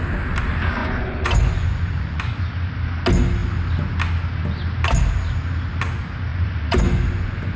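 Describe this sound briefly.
A steady low rumble with scattered small clicks.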